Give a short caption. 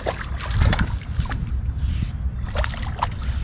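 Hooked sea-run brown trout splashing and thrashing at the surface while being played on a fly rod, a run of short irregular splashes, over a steady low wind rumble on the microphone.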